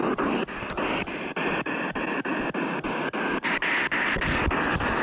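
P-SB7 spirit box sweeping through radio stations: choppy radio static cut into short slices about eight times a second. A faint steady tone runs through the middle, and the static gets louder about four seconds in.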